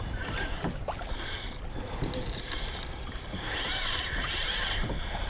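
Water sloshing against a kayak hull, with wind rumbling on the microphone and a brief loud hiss about four seconds in.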